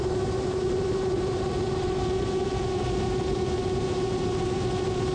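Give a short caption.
Small aircraft's motor and propeller running at a steady cruise, heard from a camera on board: one unchanging hum with overtones over a constant rush of airflow.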